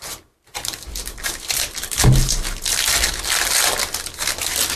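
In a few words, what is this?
foil pack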